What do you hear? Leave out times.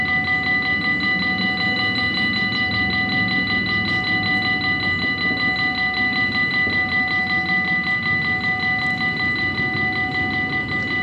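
Dutch level-crossing bells at an automatic half-barrier crossing, ringing continuously with a fast, even pulsing of several clear tones that warns of an approaching train.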